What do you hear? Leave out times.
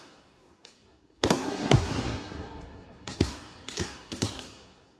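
Daytime fireworks display: aerial shells bursting overhead in rapid, irregular succession, each sharp bang trailing off in a rolling echo. The bangs come in clusters with a few short lulls between them, and the shells leave puffs of coloured smoke.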